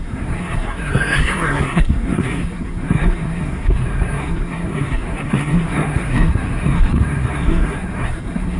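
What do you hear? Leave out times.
A ridden horse's hooves thudding irregularly on grass.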